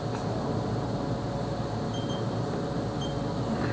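Steady machine-shop hum with a low drone and faint steady tones, broken by one light click near the start.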